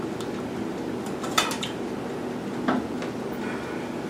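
Two light clicks of serving utensils against ceramic dishes over quiet room tone, the first, about one and a half seconds in, the louder.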